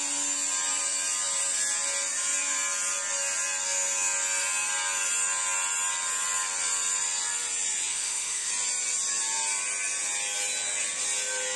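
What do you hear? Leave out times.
Electric angle grinder grinding a steel I-beam: a steady high-pitched motor whine with the hiss of the disc on metal, the pitch shifting a little as the disc bears on the steel.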